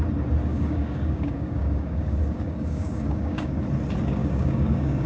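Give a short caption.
Steady low engine and road noise inside a moving car's cabin.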